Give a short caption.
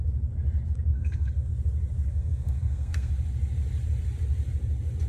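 Wind buffeting the microphone: a steady low rumble.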